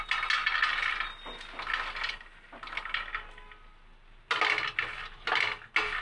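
Puffed lotus seeds (phool makhana) poured from a plate into a hot metal kadhai with a little ghee, rattling and pattering against the pan for a couple of seconds. From about four seconds in, a spatula clacks and scrapes against the kadhai as the seeds are stirred to roast.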